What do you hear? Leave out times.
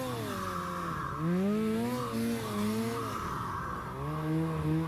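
Turbocharged Polaris Pro RMK 800 two-stroke snowmobile engine running.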